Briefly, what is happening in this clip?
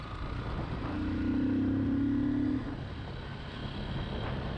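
Motocross motorcycle engine running as the bike is ridden.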